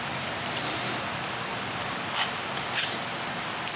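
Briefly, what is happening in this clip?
Electrical tape being pulled off the roll and wrapped around the ends of a wire harness, quiet handling with a few faint sharp clicks and crackles.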